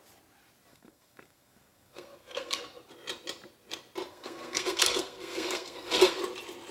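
Hand tools scraping and rubbing against the bamboo brim of a gat, with small knocks as a metal hand iron is handled and picked up from the work table. It starts about one and a half seconds in and is irregular, busiest near the end.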